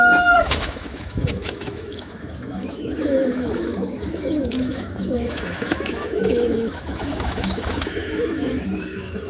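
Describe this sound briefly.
Pigeons cooing throughout, low and wavering, with a few sharp knocks.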